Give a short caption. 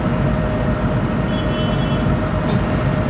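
Cabin noise of an electric bus on the move: a steady road and tyre rumble with a faint steady whine.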